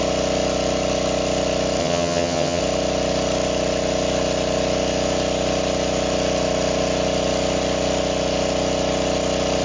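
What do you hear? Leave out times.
Small petrol engine of a portable water pump running steadily at a constant speed, drawing water out of the pond through its hose.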